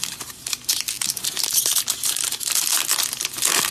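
Baseball card pack wrapper being torn open and crinkled in the hands: a run of crackling, with the loudest crackle about three and a half seconds in.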